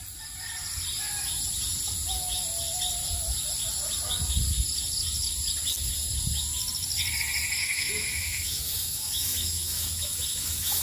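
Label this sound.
insects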